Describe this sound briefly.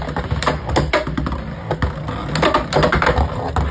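Two Beyblade X spinning tops, Guilty Longinus and Dran Sword 3-60 Flat, battling in a plastic Beyblade X stadium: irregular sharp plastic clacks as they collide and strike the stadium walls, over a low steady whir.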